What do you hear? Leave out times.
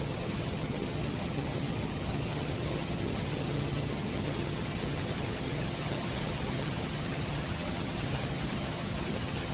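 Waterfall and a rain-swollen, muddy stream pouring over rocks: a loud, steady rush of water with no break.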